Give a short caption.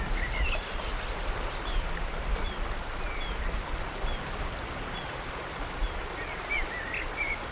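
River water rushing steadily past a rock shelf, with a small bird repeating a short high note at an even pace and giving a few other chirps.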